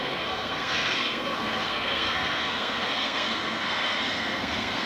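Airbus A320's twin jet engines running during its landing rollout on the runway: a loud, steady rumble with a thin high whine over it.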